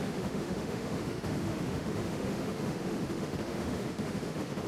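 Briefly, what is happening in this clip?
Fireworks finale: a dense, continuous barrage of shell bursts merging into one steady, loud roar.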